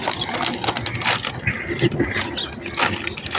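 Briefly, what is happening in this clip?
Crinkling of a plastic chips packet being bitten open and rummaged by hand, heard as a scatter of short, sharp crackles.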